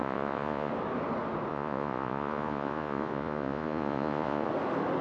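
Steady roar of road traffic, swelling slightly near the end.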